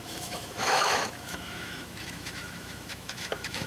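A single short rasping pull of the recoil starter on a small two-stroke pole saw engine, spark plug out, heard about a second in, followed by a few faint clicks of handling.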